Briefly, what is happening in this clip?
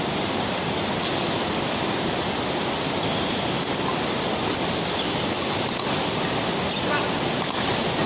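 Steady rushing noise of a large indoor badminton hall, under faint shoe squeaks on the court and a few light racket-on-shuttlecock hits from a doubles rally.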